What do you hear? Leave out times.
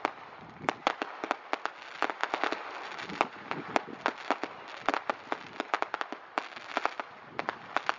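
Retail fireworks going off nonstop.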